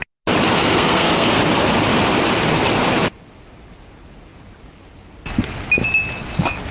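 A steady rushing noise for about three seconds, then a quiet stretch. Near the end a small bell jingles with short bright rings over scattered footstep clicks, the sound of a hiker walking with a bell.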